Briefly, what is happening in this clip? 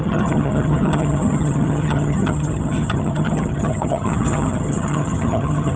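Truck engine running steadily, heard from inside the cab while moving slowly in traffic, with road noise and scattered short clicks and rattles.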